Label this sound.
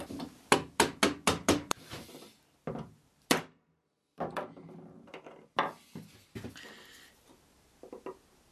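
file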